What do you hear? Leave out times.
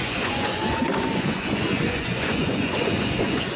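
Steady rumble of a charter boat's engine under wind and water noise, with a few sharp knocks.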